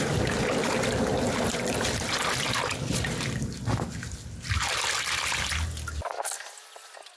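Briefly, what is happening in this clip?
Water in a plastic bucket as freshly picked spring greens are washed by hand.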